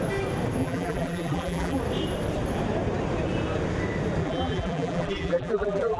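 Crowd hubbub: many people talking at once in a steady, loud murmur, with no single clear voice.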